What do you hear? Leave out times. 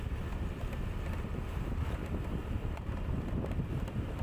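Steady engine and road noise from a moving vehicle with a low drone, mixed with wind buffeting the microphone as it travels along the road.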